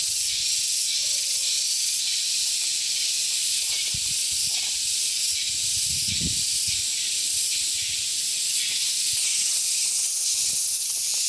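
Steady high-pitched hiss of outdoor ambience, swelling a little near the end, with a few faint low thumps.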